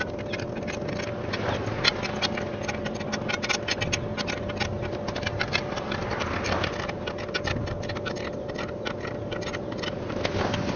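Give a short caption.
Ratchet wrench clicking in irregular runs of quick ticks as the mounting bolts of a metal hose-reel wall bracket are tightened down, with light scraping of the tool. A faint steady hum sits underneath.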